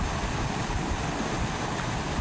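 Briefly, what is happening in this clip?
Steady splashing and rushing of a garden fountain, thin streams of water falling down a rock wall into a pool, an even hiss with no change.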